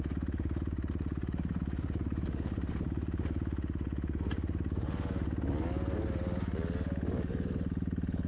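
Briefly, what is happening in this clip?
Kawasaki KX250F four-stroke single-cylinder dirt bike engine running under the rider's throttle on a rough trail. It starts at a fairly steady low pitch.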